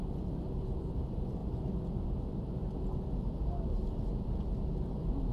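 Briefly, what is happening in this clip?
Cabin noise of an Airbus A319 taxiing: the steady low rumble of its idling jet engines and the airliner rolling over the taxiway, with a faint steady hum.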